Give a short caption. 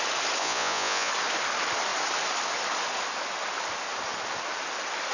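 Whitewater river rushing around a kayak, heard close to the water.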